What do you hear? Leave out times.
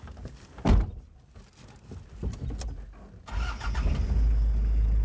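Vehicle driving on a dirt track, heard from inside the cab.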